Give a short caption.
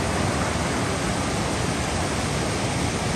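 Shallow creek rushing over rock ledges and small cascades: a steady, loud rush of water.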